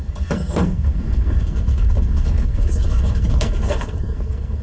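A steady low rumble, with a few light knocks and clatters of tools and metal parts being handled on an aluminum panel.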